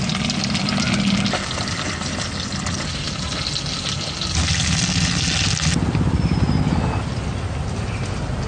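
Boiled bitter gourd and vegetables being mashed by hand with mustard oil in a bowl: wet squelching and fine crackling, with a louder noisy stretch that cuts off abruptly about six seconds in.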